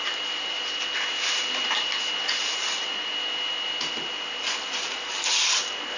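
Paper and cardboard packaging being handled: soft rustling and small knocks from a paper manual and a small cardboard box, with a louder paper crinkle near the end. A faint steady high whine sits underneath.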